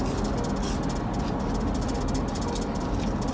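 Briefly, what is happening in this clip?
A car driving: a steady low rumble of engine and road noise.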